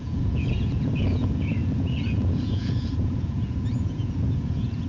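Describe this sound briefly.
Wind rumbling steadily on the nest-cam microphone.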